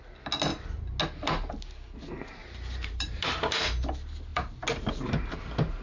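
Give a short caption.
Irregular metal clinks, taps and scrapes as the loosened cap of a cast steam-boiler clack valve is unscrewed by hand in a vise and a steel adjustable spanner is handled against the fittings.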